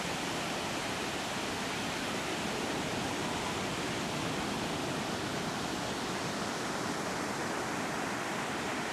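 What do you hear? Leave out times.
Surf breaking and washing up a sandy beach.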